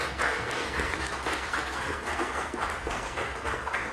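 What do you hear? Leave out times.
Applause: many hands clapping in a dense, continuous patter.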